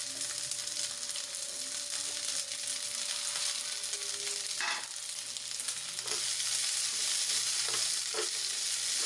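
String beans sizzling in hot oil in a nonstick frying pan, with a plastic spatula scraping and stirring through them in the second half.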